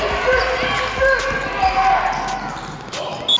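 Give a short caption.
A basketball being dribbled and bouncing on a hardwood gym floor during play, with several indistinct voices of players and spectators calling out throughout.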